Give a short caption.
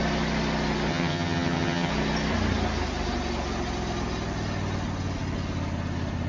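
Wood-Mizer LX150 portable sawmill's engine running steadily.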